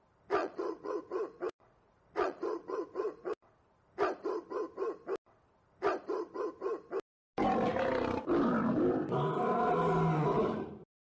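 A dog barking in quick runs of about five barks, the same run repeating every couple of seconds. About seven seconds in it gives way to a longer, deeper, rougher growling roar.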